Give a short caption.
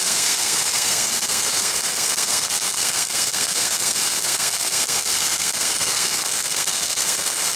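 Steady hiss of falling rain, with a few sharp ticks of single drops landing close by.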